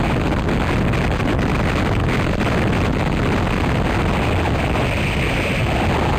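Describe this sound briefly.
Strong storm wind buffeting the microphone and rushing through pine branches: a steady, heavy rumble.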